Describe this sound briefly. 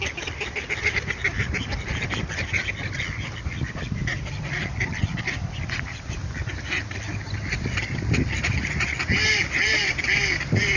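A flock of mallards quacking and chattering, many calls overlapping in a rapid, continuous stream.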